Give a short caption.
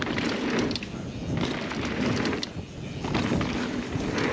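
Mountain bike riding down a rough dirt trail: tyres rolling over dirt and rocks under a steady rush of noise.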